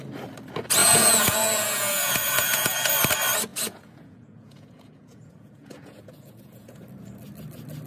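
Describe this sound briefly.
Cordless DeWalt impact driver turning a spade bit, boring through the fiberglass bottom of a skiff's hull to drain suspected water under the floor. It runs in starts and stops: one long run with a slightly falling whine, a shorter run after a pause.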